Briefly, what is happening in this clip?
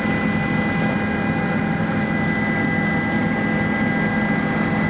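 Helicopter in cruising flight, heard from inside the cabin: a steady low drone from the engine and rotor, with a steady high whine running over it.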